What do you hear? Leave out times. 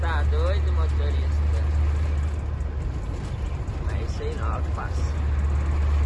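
A heavy diesel truck's engine droning steadily, as heard inside the cab while driving.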